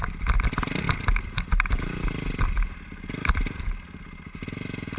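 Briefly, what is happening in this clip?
Dirt bike engine revving up and easing off again and again as it is ridden over a rough dirt trail, with wind noise at the helmet camera.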